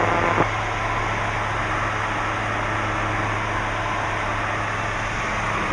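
Steady drone of a light aircraft's engine and propeller heard inside the cockpit, a low even hum over constant hiss. A louder layer of hiss drops away just under half a second in.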